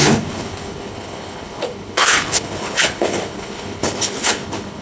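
A short burst of welding-arc crackle at the start, then a few scattered sharp metallic clinks and knocks over a faint steady hum.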